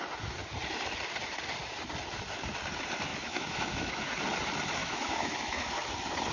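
Steady scraping hiss of sliding down a snow slope, with wind buffeting the microphone.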